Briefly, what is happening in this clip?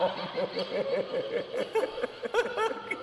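Men laughing in a quick string of short chuckles.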